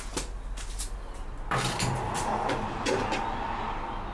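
Stainless-steel deep fryer being opened and handled: a few sharp metal clicks and knocks as the lid comes off and the wire frying basket is lifted out, the loudest knock a little under two seconds in.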